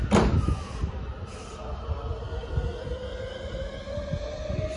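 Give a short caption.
JR West 289 series electric train's traction motors whining, rising slowly in pitch as it begins to pull away, over a low rumble.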